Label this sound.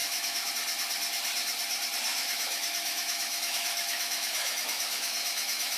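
machine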